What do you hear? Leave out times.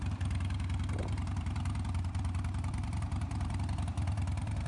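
Harley-Davidson Dyna Super Glide Custom's V-twin engine idling steadily through Python slip-on mufflers.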